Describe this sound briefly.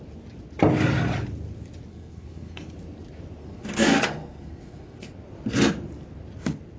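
A long-handled scraper dragged across the muck-covered floor of a livestock trailer in four strokes.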